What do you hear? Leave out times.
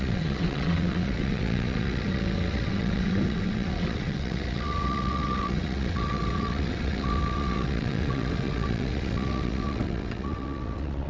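Diesel engine of a JCB telehandler running steadily, its pitch rising and falling a little as it works the load.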